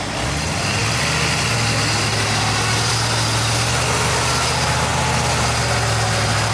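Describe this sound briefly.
Heavy off-road truck engine running under load.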